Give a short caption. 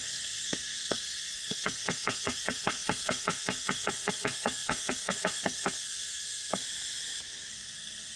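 Cleaver chopping shallots and garlic on a wooden chopping block.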